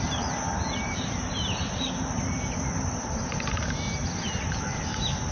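Small birds calling: short whistled notes that dip and rise, several a second, with a brief rapid trill about two-thirds of the way through, over a steady low rumble.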